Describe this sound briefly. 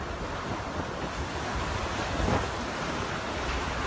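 Hurricane wind and heavy rain.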